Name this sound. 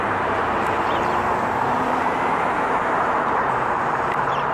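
road traffic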